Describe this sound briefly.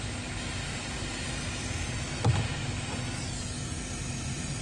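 Hot-air rework station blowing a steady hiss with a low hum, heating a replacement GPU chip to solder it onto a laptop motherboard.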